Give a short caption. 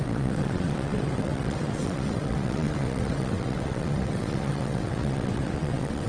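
City traffic ambience: a steady low rumble of vehicles going by, with a few faint, brief high tones over it.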